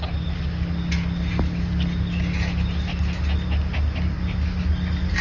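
A Pembroke Welsh corgi panting faintly close by, over a steady low hum.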